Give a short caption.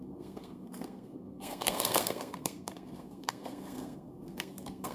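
A foil-lined plastic snack bag crinkling as it is handled and held open.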